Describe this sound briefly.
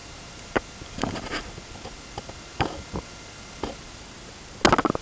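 Handling noise from a phone camera moved around a terrarium: scattered light clicks and taps.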